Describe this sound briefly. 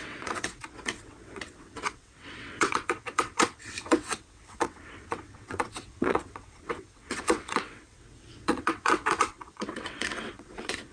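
A Phillips screwdriver driving the handle screws into the plastic body of a Bissell upright vacuum: quiet, irregular small clicks and scrapes of the bit turning in the screw heads and the plastic parts shifting.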